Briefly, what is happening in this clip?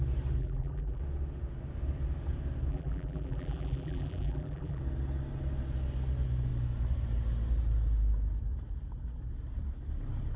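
Car driving, heard from inside the cabin: a steady low engine and road rumble with slowly shifting engine tones.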